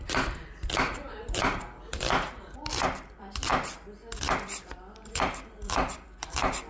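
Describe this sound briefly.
Serrated kitchen knife slicing through an onion and striking an end-grain wooden cutting board.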